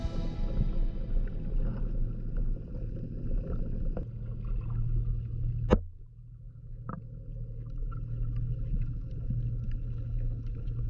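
Underwater sound picked up by a submerged GoPro: a muffled low rumble of moving water with scattered faint clicks, and one sharper click about five and a half seconds in.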